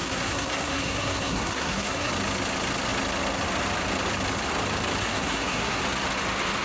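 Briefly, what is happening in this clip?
A small hatchback's engine idling steadily close by, a constant low hum with light hiss.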